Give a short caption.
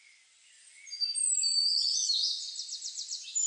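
Forest birdsong from a nature recording.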